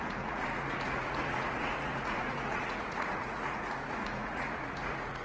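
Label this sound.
applause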